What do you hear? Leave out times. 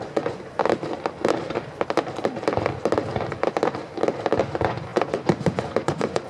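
Aerial display fireworks going off without a let-up: a dense, rapid stream of cracks and pops.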